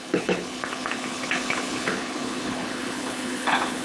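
Onions frying in a pan with a faint, steady sizzle, while a wooden spoon scrapes minced garlic out of a small glass bowl into it, making light clicks and taps. There is a brief clatter near the end.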